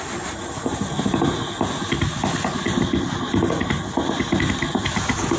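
Clothes iron being pushed and shifted on a padded ironing board while a seam is pressed open: light, irregular knocks and taps, a few a second, starting about half a second in and getting busier toward the end.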